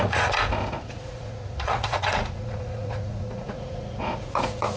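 Small hard clicks and taps from makeup products being handled, a few at a time in three short clusters, over a steady low hum.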